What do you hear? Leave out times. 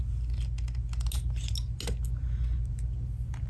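Scattered small clicks and taps of glass and gemstone beads and a metal-pronged knotting tool being handled while a knot is worked on a beaded necklace cord.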